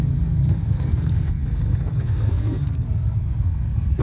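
Paper and plastic packaging rustling as things are pulled out of a cardboard box, over a steady low rumble, with a sharp click near the end.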